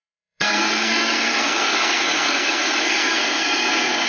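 Oster countertop blender motor running steadily, grinding Oreo cookies on its shred setting; it starts abruptly about half a second in and keeps a constant hum.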